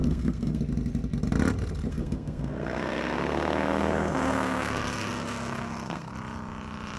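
Harley-Davidson Milwaukee-Eight V-twin, built to 135 cubic inches with the Moonshine Horsepower Devil Runner kit and 610 big-bore cam, rumbling close at first. About two and a half seconds in it accelerates past, its pitch dropping as it goes by, then fades into the distance.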